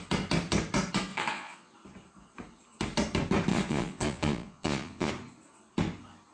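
Hammer blows in quick succession, about four a second, in two runs with a short pause between, then one last single blow near the end.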